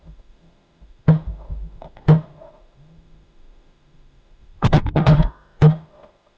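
Shotgun blasts from several hunters shooting at geese: two shots about a second apart, then a rapid volley of four or five shots near the end.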